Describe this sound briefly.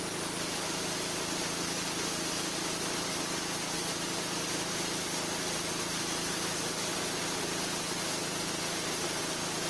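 6.5 hp small single-cylinder petrol engine of a homemade chainsaw mill running steadily at constant speed, driving the saw chain through a log.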